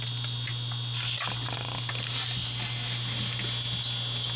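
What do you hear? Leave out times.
Frogs and toads lunging at feeder crickets in a terrarium.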